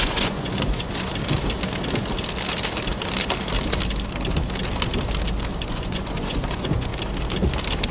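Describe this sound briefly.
Steady rain falling, with a low rumble underneath; the tone of the rain changes abruptly a few times.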